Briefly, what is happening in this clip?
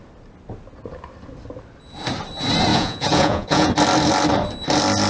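Cordless drill driving fasteners into an overhead sliding-door track: light knocks of handling.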